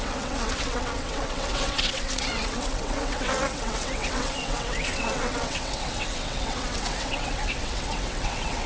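Flies buzzing steadily, with scattered short, high chirps and squeaks over the buzz.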